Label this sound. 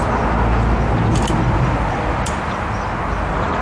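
air pistol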